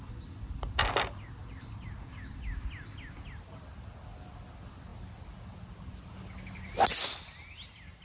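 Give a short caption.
Golf-course ambience with no talk.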